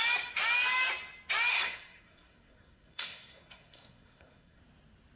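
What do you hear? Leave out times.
Cordless drill fitted with a Malco Turbo Shear head, run free in short trigger pulls.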